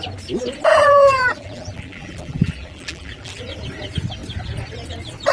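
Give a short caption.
Chickens calling in the yard.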